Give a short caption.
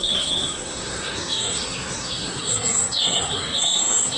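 Birds chirping and singing: many short, high calls and trills overlap over a steady background hiss.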